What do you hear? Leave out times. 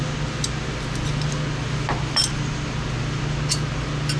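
Scattered sharp metal clinks and taps at irregular intervals, from tools and engine parts being handled during assembly, over a steady low hum.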